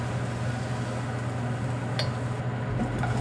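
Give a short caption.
Egg and sliced luffa sizzling in a non-stick frying pan, stirred with chopsticks and a spatula that tap the pan now and then.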